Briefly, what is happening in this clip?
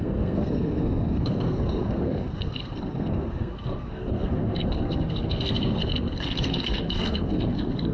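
Ride noise from a bicycle-mounted action camera.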